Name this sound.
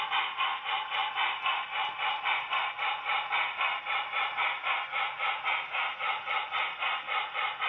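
steam locomotive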